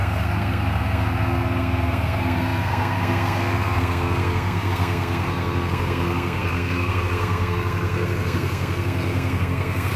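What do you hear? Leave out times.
Two John Deere tractors running steadily under load, with a Papec one-row forage chopper cutting standing corn and blowing the chopped corn up its spout into a feed wagon.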